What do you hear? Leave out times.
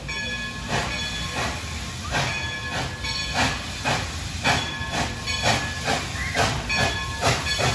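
Steam locomotive 192 (ex-White Pass and Yukon) pulling out, exhaust chuffing with hissing steam, the chuffs coming faster as it gathers speed.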